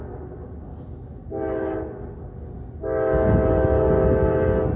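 Multi-tone air horn of an approaching diesel freight locomotive: the tail of one blast, then a short blast, then a long blast, the pattern used when a train nears a grade crossing. A low rumble rises under the long blast.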